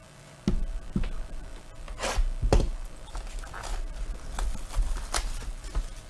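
A sealed Topps Tier One trading card box being handled and opened by gloved hands: plastic wrap rustling and cardboard scraping, with several sharp knocks, starting about half a second in.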